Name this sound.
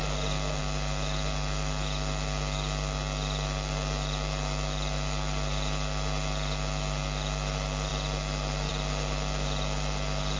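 mains hum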